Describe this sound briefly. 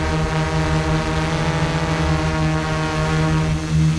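Quadcopter's electric motors and propellers running, heard from the camera mounted on the craft: a steady drone whose higher tones waver in pitch as the motors adjust while it descends.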